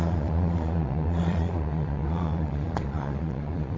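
A man breathing hard and out of breath from a burpee and squat workout, with four heavy breaths in a few seconds and a sharp click about three seconds in, over a steady low rumble.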